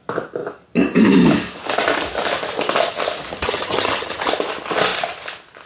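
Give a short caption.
A paper sugar bag crinkling and rustling as white sugar is measured out. It comes in several bursts separated by quiet.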